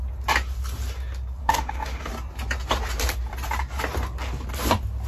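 A handful of sharp clicks and metal knocks as an electric fat-tyre bike's front wheel is lifted into its suspension fork and seated, over a steady low hum.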